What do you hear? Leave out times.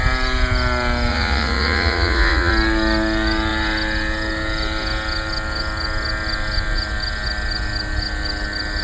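Two-stroke glow engine of a radio-controlled model airplane droning in flight, its pitch sliding down and back up as the plane passes and the throttle changes.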